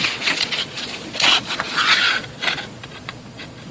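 Paper rustling and scraping as a small card is slid out of a paper pocket in a handmade paper journal. It comes in several short bursts over the first three seconds, the loudest about one and a half seconds in, then a few light ticks.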